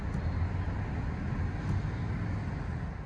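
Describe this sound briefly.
Steady low rumble of road and wind noise heard from inside a moving car.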